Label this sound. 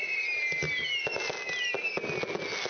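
fireworks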